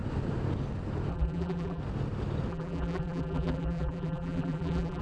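Indian Springfield Dark Horse's 111 cubic-inch (1,811 cc) Thunder Stroke V-twin running steadily at highway cruising speed, mixed with wind rushing over a helmet-mounted microphone.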